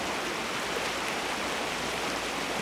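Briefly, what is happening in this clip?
Shallow Carpathian mountain river rushing over a stony bed, a steady loud rush of water.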